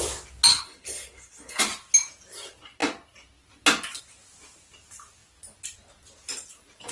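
Spoons and chopsticks clinking against ceramic bowls during a meal: irregular sharp clicks, the loudest about a half, one and a half, three and three and a half seconds in, then fainter and sparser.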